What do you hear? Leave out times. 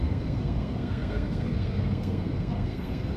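Muffled rumble of a taxiing jet airliner, a Boeing 737, heard through terminal glass.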